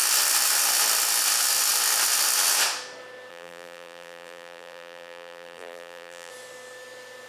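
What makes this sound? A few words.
MIG welder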